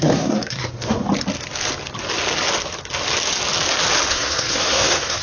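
Plastic wrapping crinkling and rustling as a heavy Dutch oven in a clear plastic bag is lifted and handled, the crinkling densest in the second half, with a couple of light knocks near the start.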